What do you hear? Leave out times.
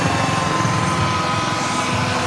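Radio-controlled scale Bell 206 JetRanger helicopter in flight: its model gas turbine whines steadily over the rotor noise, the pitch drifting slightly.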